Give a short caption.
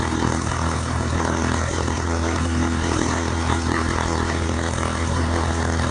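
Cessna 172's piston engine and propeller idling steadily.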